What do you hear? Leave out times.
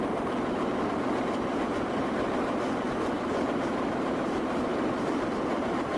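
BVP-1 (Czechoslovak-built BMP-1) infantry fighting vehicle's UTD-20 V6 diesel engine running steadily, heard from the gunner's hatch on top of the hull.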